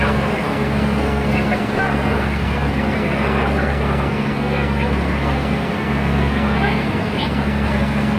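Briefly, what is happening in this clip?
Steady low drone of a passenger boat's engine heard from inside the cabin, with a constant rushing noise over it.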